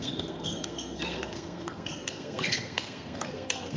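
Ambience of an indoor table tennis hall between points: a low murmur of crowd voices with scattered sharp taps and a few short, high squeaks.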